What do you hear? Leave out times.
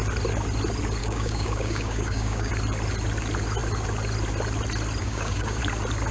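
Watersnake T24 electric trolling motor running steadily, a low hum with several steady tones.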